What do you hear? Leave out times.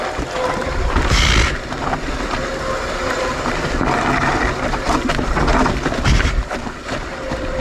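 Mondraker Crafty Carbon R electric mountain bike rolling down a dirt trail: steady tyre noise and the bike rattling over rough ground.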